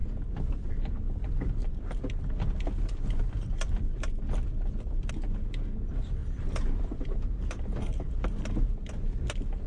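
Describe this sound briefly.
Suzuki Jimny's 1.3-litre inline-four engine running, heard from inside the cabin, with frequent sharp knocks and rattles as the vehicle jolts along a rutted off-road track.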